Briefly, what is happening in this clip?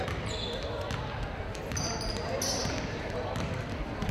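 Basketball game sound in an echoing gymnasium: a basketball bouncing on the hardwood floor amid players' and spectators' voices calling out and talking throughout.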